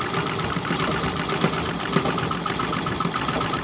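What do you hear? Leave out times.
Sewing machine running steadily at speed, its needle stitching through a layered quilt with a fast, even rattle that does not let up.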